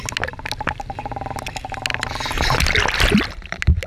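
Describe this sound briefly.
Water sloshing and gurgling around a waterproof action camera bobbing at the lake surface in rain.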